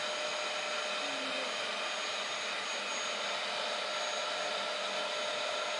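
Bagless cylinder vacuum cleaner running steadily: a constant rush of air with a steady motor whine over it.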